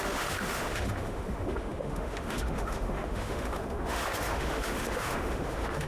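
Underwater water ambience: a steady low rumble with swishing, gurgling water noise that swells twice.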